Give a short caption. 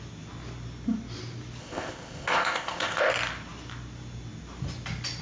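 Plastic balls clicking and rattling around the tiers of a plastic cat ball-track toy as a kitten bats at them.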